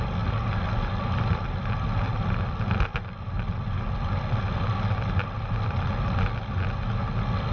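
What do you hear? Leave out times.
Wind rushing over a GoPro Hero 4 Black's microphone while cycling, a steady low rumble, broken by about half a dozen sharp knocks.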